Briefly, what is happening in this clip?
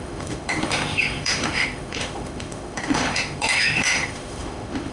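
Metal spoon scraping and clinking against the inside of a ceramic mug in irregular strokes while popping candy is scooped out of it.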